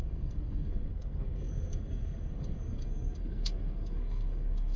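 A car on the move: a steady low rumble of engine and road noise, with scattered sharp ticks and a faint high whine that comes and goes in the middle.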